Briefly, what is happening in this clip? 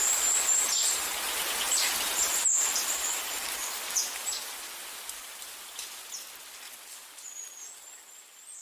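Nature ambience: birds chirping and trilling over a steady hiss.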